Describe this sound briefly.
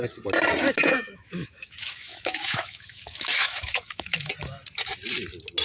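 A metal spoon clinking and scraping in a steel pan of chicken gravy, with dishes clattering and people's voices.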